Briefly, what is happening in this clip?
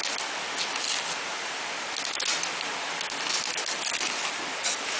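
Thin clear plastic bag crinkling and crackling in bursts as a bar of handmade soap is slid into it and the bag is handled around the bar, with short pauses between.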